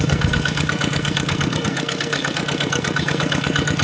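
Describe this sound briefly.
Single-cylinder diesel engine of a two-wheel walking tractor running steadily while pulling a disc plow through soil.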